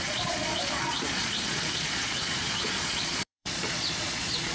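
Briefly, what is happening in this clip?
Stir-fry sizzling in a frying pan as it is stirred with a wooden spatula.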